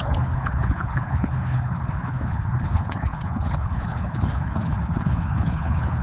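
Hoofbeats of a miniature Shetland pony cantering on a sand arena, a run of short thuds and clicks.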